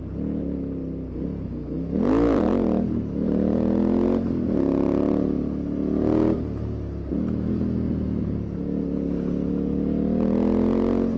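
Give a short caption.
Yamaha Tracer's inline three-cylinder engine heard up close while riding, its pitch rising and falling as the throttle is opened and closed again and again, with several short, louder surges.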